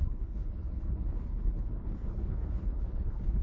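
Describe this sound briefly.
Steady low road and engine rumble inside the cabin of a moving Mitsubishi.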